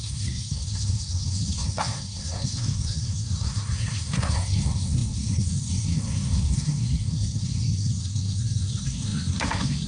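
Water splashing and dripping in a small muddy duck pond, over a steady low rumble, with three sharp drip-like clicks.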